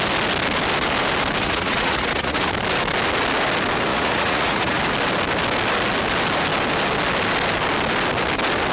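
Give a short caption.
Loud, distorted wind noise buffeting the microphone of a moving motorcycle.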